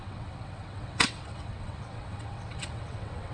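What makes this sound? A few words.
post hole digger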